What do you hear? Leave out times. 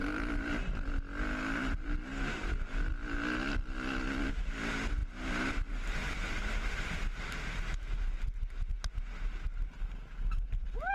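Dirt bike engine running and revving as it rides a rough trail, the pitch rising and falling with the throttle, with sharp knocks and clatter now and then from the bike jolting over bumps.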